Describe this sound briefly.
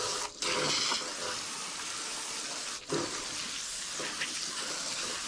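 A knife cutting a flounder's head off on a cleaning table, with scattered sharp knocks and crunches.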